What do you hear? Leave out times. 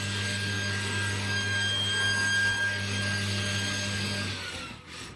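Table saw motor running freely with no cut, a steady low hum under a high whine.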